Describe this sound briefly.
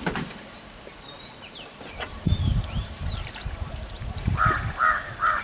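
Insects droning steadily at a high pitch.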